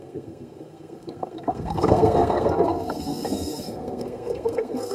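A scuba diver's exhaled bubbles heard faintly underwater: a swell of bubbling about two seconds in, then a quieter steady water rush.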